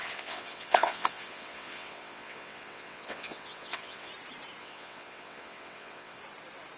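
Clothing rustle and a few sharp clicks, the loudest just after half a second in, as an archer stows his binoculars and then nocks an arrow on his recurve bow. Faint bird chirps in the background.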